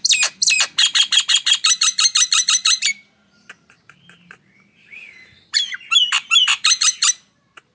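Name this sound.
myna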